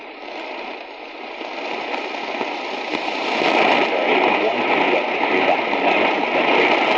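A weak distant AM station on 870 kHz medium wave coming through the RADIWOW R-108's speaker: hissy static with faint programme audio under it. The signal swells up a little under four seconds in and stays stronger afterwards.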